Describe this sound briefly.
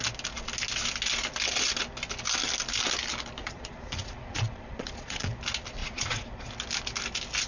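Cellophane and plastic wrappers of trading card packs crinkling and tearing as the packs are opened by hand, in irregular bursts.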